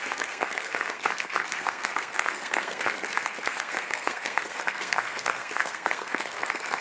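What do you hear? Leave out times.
Audience applauding steadily, a dense clapping from many hands.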